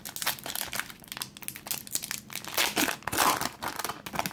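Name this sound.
card pack wrapper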